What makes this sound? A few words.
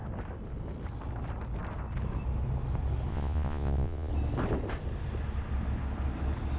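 truck engine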